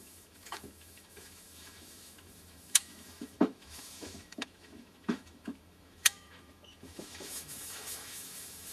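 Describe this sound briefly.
Nikon AF-S DX NIKKOR 18-55mm VR II kit lens and camera body handled with gloved hands: scattered sharp clicks and soft rubbing from the lens's rings, switches and bayonet mount.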